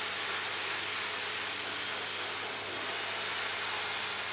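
Dog grooming dryer running steadily, its hose blowing air through a wet dog's coat: a loud, even rushing hiss with a low hum underneath.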